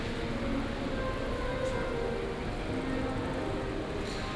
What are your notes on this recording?
short walk in the Intercontinetal Hotel lobby, (Sony PCM D50, OKM2)